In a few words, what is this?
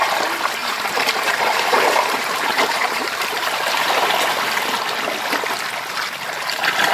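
fish splashing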